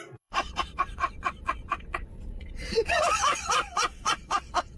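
A man's rapid, high-pitched staccato laugh, a fast run of short hoots about seven a second that sounds almost like a turkey gobbling, with a brief lull near the middle. A low steady hum lies under it. A different man gives a short laugh right at the start.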